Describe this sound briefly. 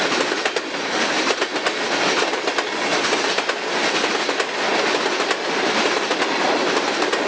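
Loud, steady rumble of freight cars — tank cars, boxcars and covered hoppers — rolling past at speed, the wheels clicking over the rail joints.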